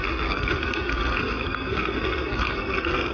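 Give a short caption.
Wind rushing over the microphone of a bicycle-mounted camera and tyre rumble on asphalt during a fast road-bike descent.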